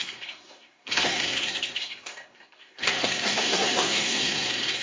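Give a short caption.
Kawasaki F7 175cc single-cylinder two-stroke dirt bike being kickstarted over and over.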